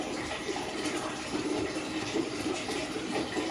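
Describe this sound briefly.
Water running and splashing in a small tiled bathroom while a wet husky's thick fur is rubbed by hand: a steady, fluttering wash of water noise.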